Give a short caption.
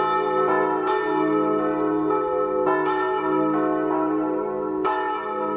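Full-swing church bells cast by the Pruneri foundry of Grosio, pealing together.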